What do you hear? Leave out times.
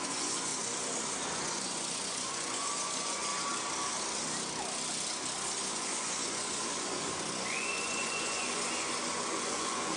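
Motorcycle and go-kart engines running flat out as they circle the vertical wooden wall of a wall-of-death drum, their pitch rising and falling with each lap.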